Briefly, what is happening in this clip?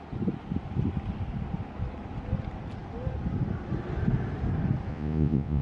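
Wind buffeting the microphone in uneven gusts, over the sound of cars driving past along the street.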